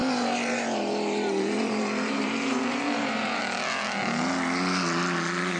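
Several stock car engines revving as the cars race past close by on a dirt track. The pitch rises and falls with throttle, and one engine dips and picks up again a little past the middle.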